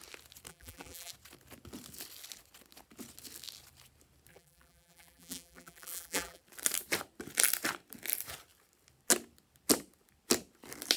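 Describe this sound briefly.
Hands squishing, folding and stretching a thick slime, making runs of sharp squelching pops and crackles as air pockets in the slime burst.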